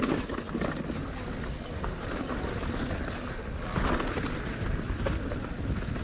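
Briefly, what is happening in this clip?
Mountain bike running fast down a dirt singletrack: a steady low rumble of tyres on dirt and wind on the microphone, with frequent irregular clicks and rattles as the bike goes over bumps.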